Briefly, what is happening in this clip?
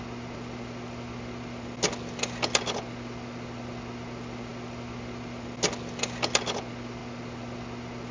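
Slide projector running with a steady hum.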